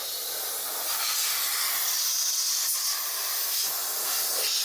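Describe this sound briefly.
Compressed-air blow gun blasting dust out of an open desktop computer case.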